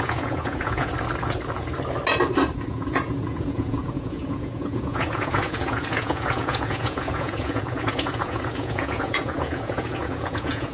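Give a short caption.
Pot of fish soup bubbling at a steady boil, with a wooden spatula scraping and tapping in the pot as pieces are lifted out.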